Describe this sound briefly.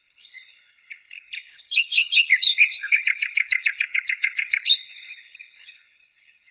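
Birdsong.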